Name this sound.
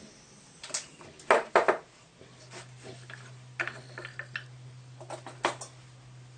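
power tool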